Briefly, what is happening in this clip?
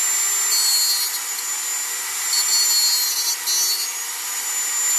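Dremel rotary tool running at speed with a sanding band, grinding against the bead of a plastic RC wheel rim to scuff and roughen it so that tyre glue will grip. Its steady high whine dips slightly now and then over the rasp of the sanding.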